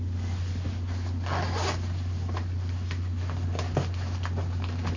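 Rustling and small clicks of camera gear being handled and put aside, with one short rustle about one and a half seconds in and a sharper click near four seconds. A steady low hum runs underneath.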